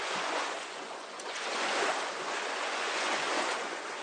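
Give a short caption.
Small waves breaking on a sandy shore and washing up the beach.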